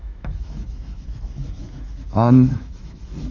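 Chalk scratching on a blackboard as a word is written by hand, with a tap near the start. A short voiced sound from a man comes about two and a half seconds in.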